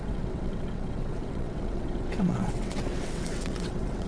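Steady low hum of a vehicle, heard from inside its cabin. About two and a half seconds in there is a short falling sound, the loudest moment, and a few light clicks follow.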